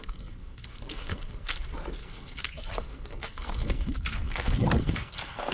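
Footsteps squelching and sloshing through soft wet mud and shallow puddles on a tidal mudflat, a string of short wet sucking clicks, with a heavier low squelch or rumble about four and a half seconds in.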